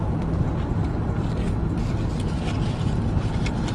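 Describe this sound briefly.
Steady low car-cabin rumble with scattered soft clicks of chewing and mouth noises as a burger is eaten.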